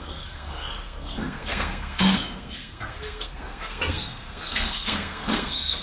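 A sow nursing a litter of piglets: short high piglet squeaks and low grunts over a steady low hum, with a louder thump about two seconds in.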